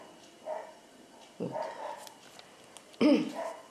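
A dog barking in three short calls, the last near the end and the loudest.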